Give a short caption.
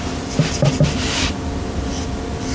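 A small paintbrush brushing gouache across sketchbook paper in a few soft strokes.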